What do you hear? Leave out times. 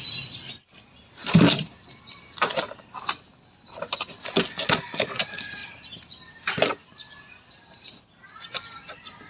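A kitten playing on a plywood board: claws scrabbling and scratching on the wood and a long green leaf rustling, in scattered spells.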